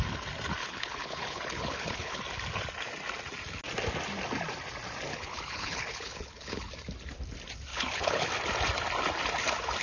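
Water and small fish pouring out of plastic bags into a pond, splashing and trickling, with a low thump right at the start.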